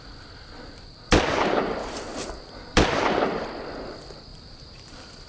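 Two gunshots about a second and a half apart, each a sudden bang that dies away over about a second. A steady high insect drone runs underneath.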